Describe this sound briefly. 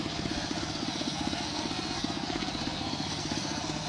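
Engine-driven homemade circular saw bench running steadily, its blade ripping lengthwise through an acacia log.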